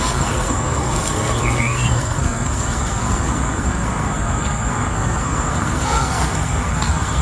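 Outdoor ambience of a steady, high-pitched insect trill, typical of crickets, over a low rumble on the microphone, with a short chirp about one and a half seconds in.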